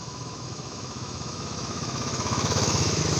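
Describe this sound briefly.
Motorcycles riding on a wet road in the rain, their engines and tyre hiss growing steadily louder as they approach and pass close.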